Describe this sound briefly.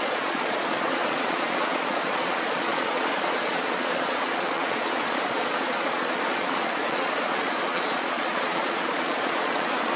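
Mountain stream rushing over rocks in small white-water rapids: a steady, unbroken rush of water.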